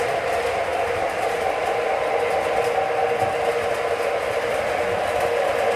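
O-scale model trains running on three-rail track: a steady rolling rumble of wheels on the rails with an even motor hum, growing a little louder near the end.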